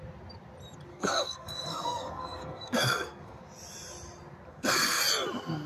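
A person coughing hard three times, a little under two seconds apart, the last a longer cough, after inhaling from a vape pen.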